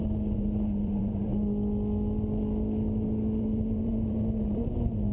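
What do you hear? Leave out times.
Honda S2000's four-cylinder engine through a Mugen exhaust, heard from inside the cabin while accelerating on track.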